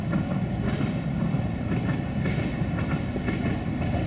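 Train running past on the track: a steady rumble of wheels on the rails with scattered clicks.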